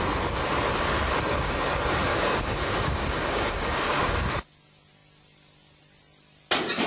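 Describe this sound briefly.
Vehicle running noise: a steady rumble with dense clatter and a low hum.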